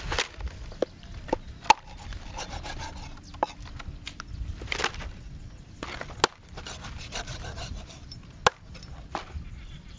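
Cleaver working a stingray on a wooden chopping block: scraping strokes along the fish, with several sharp knocks of the blade against the wood, the loudest about one and a half seconds in.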